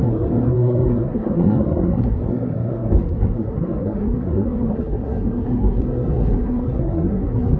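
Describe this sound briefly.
Hyundai Veloster N's turbocharged 2.0-litre four-cylinder engine and exhaust running at high revs, heard from inside the cabin over road rumble.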